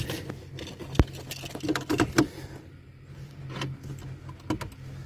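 A car key on a tag jangling, with a string of sharp clicks and knocks as it is handled and pushed into the ignition slot of a BMW E91. The loudest click comes at the very start. A low steady hum runs underneath.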